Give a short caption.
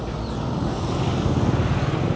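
Road traffic.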